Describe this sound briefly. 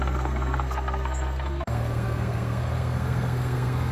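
Heavy diesel engine of earthmoving machinery running, its pitch rising and falling as it works under load.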